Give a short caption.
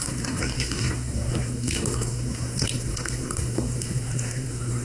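A person chewing and biting a McDonald's Filet-O-Fish sandwich close to the microphone: soft wet mouth sounds and scattered small clicks, over a steady low hum.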